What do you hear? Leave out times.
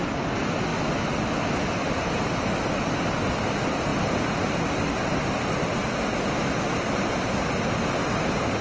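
Whitewater rushing through a rocky chute and over ledges in a steady, loud roar of falling water that does not change.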